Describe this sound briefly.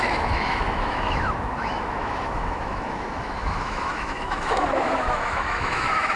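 Steady whirring hum of a camera drone's propellers.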